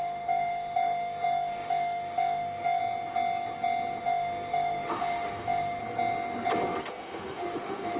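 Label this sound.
crossing bell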